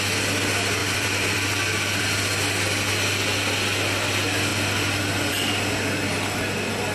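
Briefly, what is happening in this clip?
Steady low hum and hiss of a supermarket's air conditioning and ventilation.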